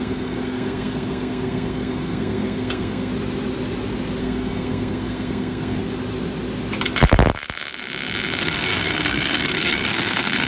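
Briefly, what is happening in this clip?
MIG welding arc on thin rusty steel plate.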